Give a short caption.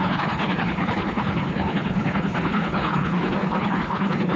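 Class 52 two-cylinder 2-10-0 steam locomotive working hard up a grade with a train of coaches. Its exhaust and running gear make a loud, steady noise that eases slightly as it draws away.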